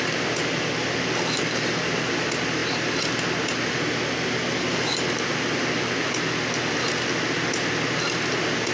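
Rotary telephone dial being turned and let go, digit by digit: scattered sharp mechanical clicks at irregular spacing over a steady hiss.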